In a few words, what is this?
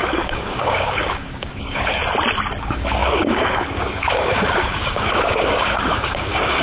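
wading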